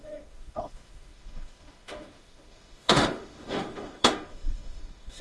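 A stuck door on a corrugated-metal hut being shoved and rattled, with two loud bangs about two and a half and four seconds in.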